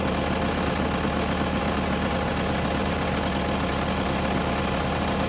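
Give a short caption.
A vehicle's engine idling steadily.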